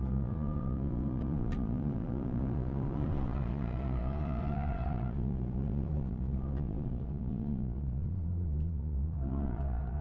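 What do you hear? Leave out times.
Car engine heard from inside the cabin, running under load through corners.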